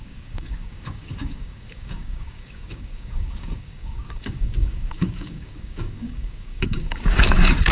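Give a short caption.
Sea water sloshing and rumbling around a boat-mounted action camera.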